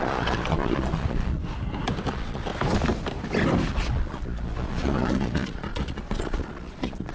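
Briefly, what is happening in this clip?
Wind buffeting the microphone, with scattered knocks and clatter throughout.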